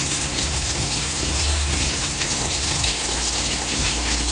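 Steady hiss and spatter of water.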